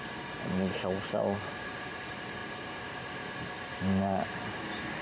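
A man's voice in two short untranscribed utterances, about half a second in and again past the middle, over a steady background hiss.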